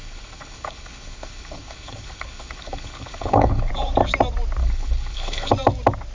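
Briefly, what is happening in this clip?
Handling sounds of fishing from a kayak.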